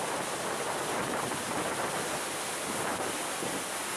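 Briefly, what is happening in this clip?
Strong sea wind with the rush of surf, gusting across the microphone again and again.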